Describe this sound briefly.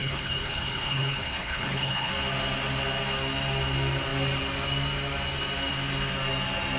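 Electric motors and propellers of a small home-built MultiWii multirotor hovering low: a steady high whine over a buzzing hum, swelling slightly in pitch and loudness now and then as the flight controller holds it in place.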